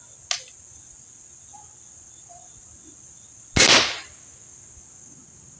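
A light click about half a second in, then a Killer Instinct Boss 405 crossbow firing a little before four seconds in: one loud, sharp snap that dies away within half a second.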